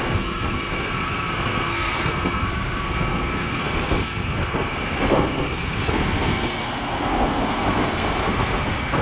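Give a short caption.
Wind buffeting an action camera's microphone, with tyre and road noise, while riding an e-bike along a street. A steady thin high whine runs through it.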